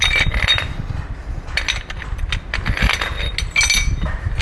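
Metal boat hardware being handled, clinking and knocking together in a run of sharp, irregular clinks, each with a brief ring. The loudest clink comes about four seconds in.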